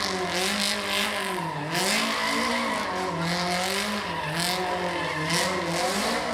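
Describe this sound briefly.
Smart car spinning donuts.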